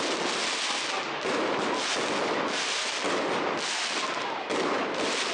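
Aerial fireworks crackling: crackling-star shells burst overhead into a dense, continuous crackle of many small pops, swelling in a new wave about once a second.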